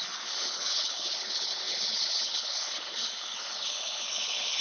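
Gas torch hissing steadily as it heats a heater-core nipple for sweat soldering; the hiss shifts slightly lower in pitch about three and a half seconds in.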